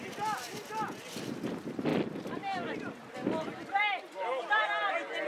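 Shouting voices at a football match over wind noise on the microphone. Near the end they swell into excited, overlapping shouting from several people.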